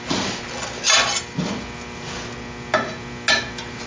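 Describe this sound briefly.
A cast-iron hand plane and a steel rule being handled: scattered metallic clinks and knocks as the plane is set down upside down on its blocks and the rule is laid across its sole to check flatness.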